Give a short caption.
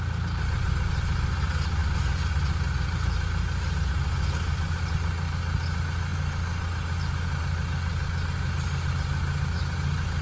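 Diesel engines of a Caterpillar excavator and dump trucks running steadily as a low rumble, with the trucks manoeuvring around the excavator and a few faint knocks.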